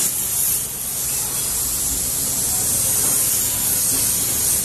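Gravity-feed compressed-air spray gun hissing steadily as it sprays red paint onto a brake caliper.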